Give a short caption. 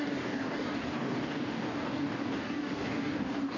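Double-stack intermodal container well cars rolling past on the rails: a steady, loud rolling rumble of steel wheels on track with a few faint clicks.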